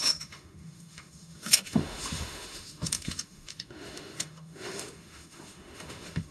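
Scattered light metallic clicks and jingles from a feeler gauge and rocker arm being handled while the valve lash is checked on an air-cooled Volkswagen engine. The sharpest click comes about one and a half seconds in. This number two exhaust valve has more lash than the others.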